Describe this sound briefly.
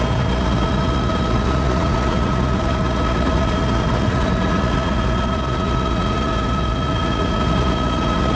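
Helicopter in level flight heard from inside its cabin: loud, steady rotor and engine noise, a low rumble with a steady whine over it.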